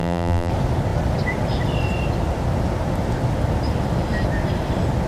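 Outdoor ambience: a steady low rumble of wind on the microphone, with a few short bird chirps scattered through it.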